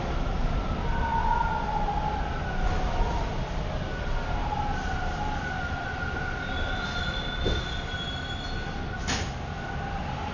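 Subway car running between stations, heard from inside: a steady low rumble of wheels on track with high wheel-squeal tones wavering above it, and one sharp click about nine seconds in.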